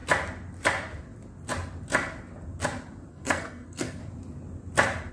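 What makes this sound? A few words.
knife chopping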